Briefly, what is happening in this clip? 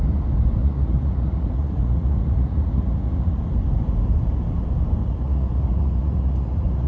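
Steady low rumble of jet aircraft engines.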